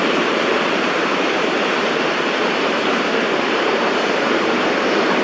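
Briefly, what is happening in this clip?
Steady, even rush of distant city road traffic, with no distinct sounds standing out.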